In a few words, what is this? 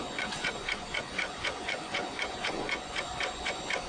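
ticking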